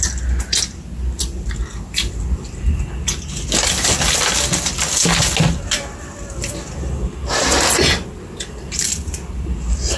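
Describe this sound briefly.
Fresh lychees being peeled by hand and eaten: small sharp crackles and clicks of the bumpy skins being split and pulled off, with chewing between them.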